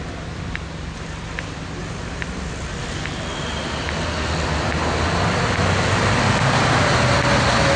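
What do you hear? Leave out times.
Electric low-floor trams running on street track, heard over road traffic: wheels on the rails and a traction-motor whine that glides in pitch.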